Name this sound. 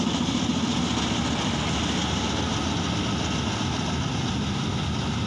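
combine harvester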